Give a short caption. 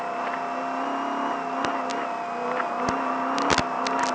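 Trophy truck engine running steadily under way, heard from inside the cab, with scattered sharp clicks and knocks over it.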